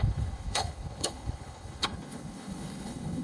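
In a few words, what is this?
knocks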